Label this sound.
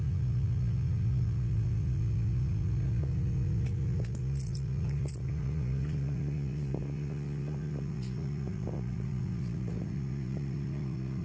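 aquarium equipment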